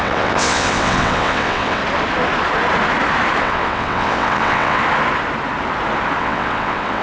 Donegall Square N, Belfast, UK - Belfast City Hall
Recording of locals and visitors passing at the junction that intertwines city centre, daily shopping, and commuters. This is a day before Lockdown 2 in Belfast.
Northern Ireland, United Kingdom, 15 October